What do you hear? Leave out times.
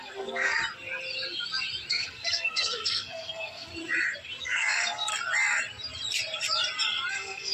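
Birds chirping.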